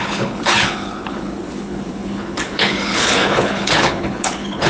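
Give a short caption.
Metal baking sheet being pulled out of an electric oven on its wire rack and lifted out with an oven mitt: a run of scrapes, clinks and knocks over a steady low hum.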